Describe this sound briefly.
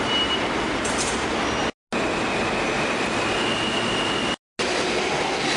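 New York City subway train running with a steady rumble and rush. The sound comes in short clips cut apart by brief dead silences, with a thin steady whine in some of them.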